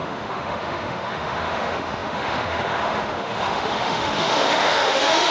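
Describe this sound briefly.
Ford drag cars racing side by side down the strip at full throttle.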